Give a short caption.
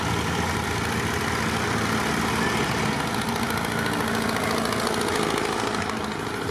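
Diesel tractors driving past close by one after another, engines running steadily at road speed with their pitch shifting as each comes and goes, over tyre noise on the tarmac.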